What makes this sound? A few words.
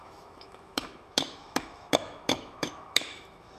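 hatchet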